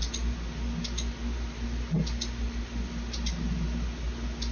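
Computer mouse clicking as checkboxes are ticked one by one: each click is a quick press-and-release pair, about one a second. A low steady hum runs underneath.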